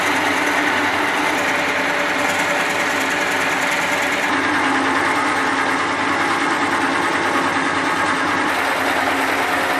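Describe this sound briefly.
Wood lathe running.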